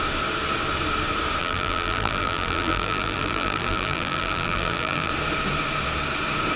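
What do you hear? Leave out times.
Cabin noise of a Yurikamome rubber-tyred automated guideway train running along its elevated track.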